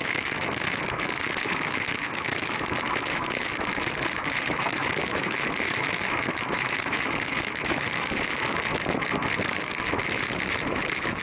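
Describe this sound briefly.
Steady wind rush and rolling noise on a bicycle-mounted action camera riding at about 23 mph in a pack of track bikes on a concrete velodrome, with a fine crackling rattle throughout.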